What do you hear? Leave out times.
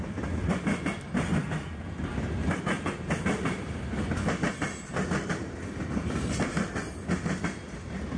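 Mixed freight train of covered hoppers and boxcars rolling past: a steady rumble of the cars with a continuous rhythmic clickety-clack of wheels striking rail joints and the diamond crossing.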